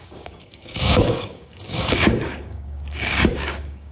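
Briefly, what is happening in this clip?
Separate sharp knocks and clinks of cooking utensils being handled.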